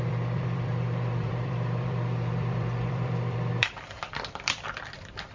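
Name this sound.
plastic pouch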